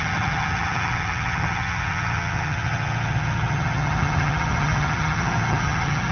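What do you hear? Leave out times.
A vehicle engine running while driving, its pitch rising and falling as the speed changes, over a steady rushing noise.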